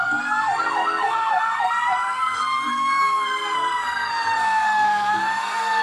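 Fire engine sirens sounding together: a slow wail that rises and falls, overlapped by a fast warbling siren at about four cycles a second.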